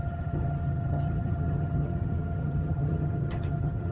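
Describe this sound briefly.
Freight locomotive on the move, heard from its cab: a steady low rumble with a constant electric whine and hums that slowly shift in pitch.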